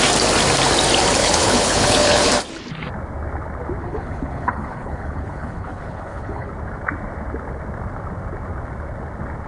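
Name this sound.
frying food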